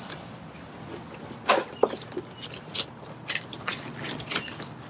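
Scattered clicks and rustling of a vinyl soft-top window being handled and its zipper started by hand, the sharpest clicks about two seconds in.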